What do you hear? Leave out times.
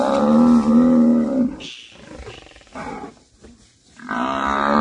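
Cape buffalo bellowing in distress while lions attack it: two long, drawn-out calls.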